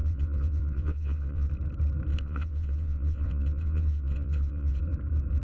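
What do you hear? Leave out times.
Steady, loud low rumble of wind buffeting the microphone of a camera riding on a moving mountain bike.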